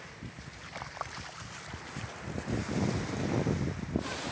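Wind buffeting the microphone over the wash of surf on a sandy beach, the gusts strongest in the second half.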